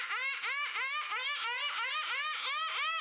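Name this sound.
woman's voice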